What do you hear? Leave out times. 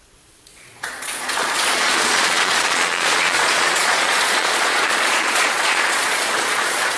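Audience applauding.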